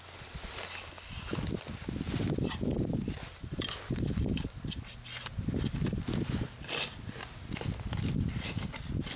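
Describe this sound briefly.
Hand digging in loose soil: a digging fork driven into the ground under a boot and levered.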